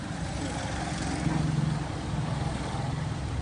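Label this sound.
vehicle engine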